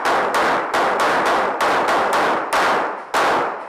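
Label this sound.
pistol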